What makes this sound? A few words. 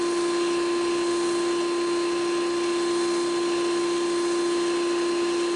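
pressure washer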